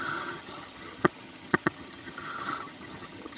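Hands unhooking a small largemouth bass: soft wet handling noises with a few sharp clicks, one a little over a second in and two close together near the middle.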